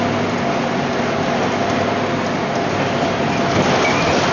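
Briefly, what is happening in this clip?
Inside the cabin of a Scania K230UB single-deck city bus under way: the rear-mounted diesel engine running steadily with a steady whine, tyres hissing on a wet road, and a few brief rattles.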